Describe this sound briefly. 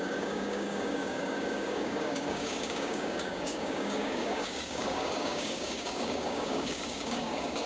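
Ship-to-shore container crane's trolley and hoist machinery running as the spreader travels out over the ship and lowers into a hold cell, heard from the operator's cab: a steady mechanical rumble with a few sharp clicks and clunks along the way.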